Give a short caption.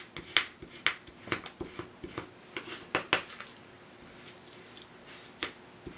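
A plastic scraper drawn again and again along a fresh green barley straw on a marble board, flattening it: irregular short scratchy strokes.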